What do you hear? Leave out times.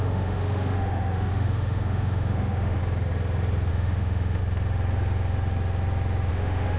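Engine running continuously.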